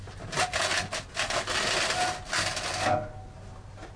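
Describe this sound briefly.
Metal stove flue pipe being twisted and worked loose from the wood burner's collar: a string of short scraping rasps and knocks.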